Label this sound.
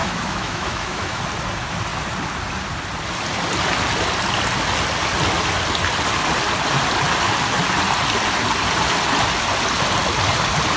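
stream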